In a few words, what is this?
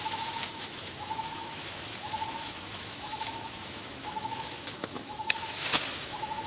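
bird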